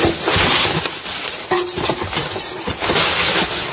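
Rustling and knocking of stored items being rummaged through and pulled about in a car, in irregular bursts, the strongest about half a second in and just after three seconds.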